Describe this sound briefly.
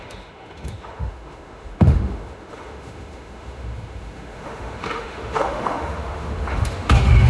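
Freestyle scooter wheels rolling on wooden skatepark ramps.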